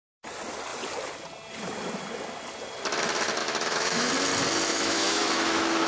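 Paramotor engine running with a fast, even rattle. It gets louder from about two and a half seconds in.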